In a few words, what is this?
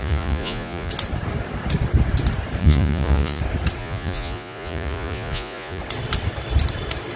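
cassette mechanism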